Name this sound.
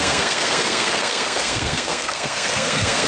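surf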